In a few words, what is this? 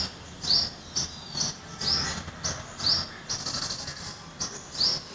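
bird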